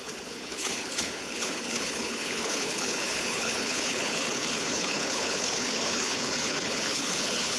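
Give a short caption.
EN57 electric multiple unit running into a station: its wheels click over rail joints and points, growing steadily louder as it approaches.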